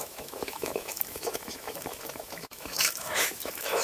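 Close-miked chewing and biting of a glutinous-rice meat dumpling (zongzi) with pork belly. The mouth sounds and clicks come irregularly, with louder bites about three and four seconds in.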